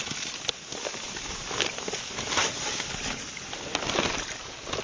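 Wet masonry mortar being stirred in a plastic bucket: an uneven run of wet scrapes and slaps.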